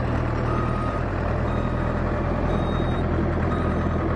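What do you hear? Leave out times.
Ford 555D backhoe's four-cylinder diesel engine running steadily.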